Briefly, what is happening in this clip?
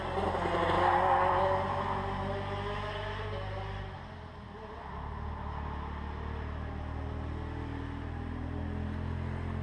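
Two-stroke racing kart engines running.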